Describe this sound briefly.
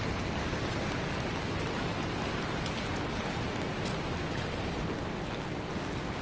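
City traffic on a rain-wet street: a steady hiss of tyres on wet pavement.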